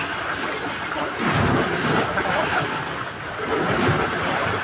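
Steady rushing noise of wind on the microphone, with a stronger low gust about one and a half seconds in.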